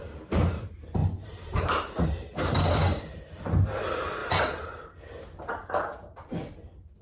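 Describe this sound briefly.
A man straining under heavy dumbbells.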